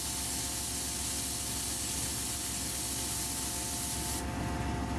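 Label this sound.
diesel locomotive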